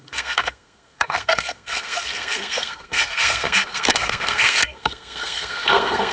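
Crew clambering across a small sailboat's deck right against the camera: scraping, rubbing and hard knocks, with a sharp knock about half a second in. Water sloshes along the heeled-over hull near the end.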